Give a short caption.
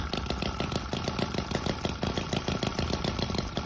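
Miniature Knucklehead V-twin model engine running at a steady idle, its firing pulses rapid and evenly spaced, with a steady whine over them.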